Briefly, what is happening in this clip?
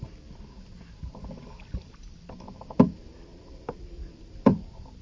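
Irregular knocks and thumps against the side of a fishing boat, with water sloshing, as a netted musky thrashes in a landing net held at the gunwale.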